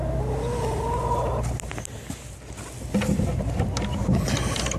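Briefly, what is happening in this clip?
A wooden chicken coop's hook-and-eye latch and hatch being worked open: a run of sharp clicks and knocks.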